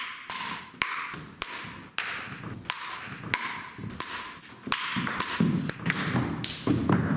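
Table tennis rally: a ping-pong ball clicking back and forth off paddles and the table at about two hits a second, each hit echoing briefly in a large hall.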